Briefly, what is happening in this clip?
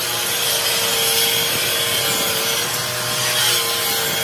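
Moulding sand being scraped and smoothed by hand and with a flat metal slick around a ship-propeller pattern in a sand-casting mould, with a steady hum underneath.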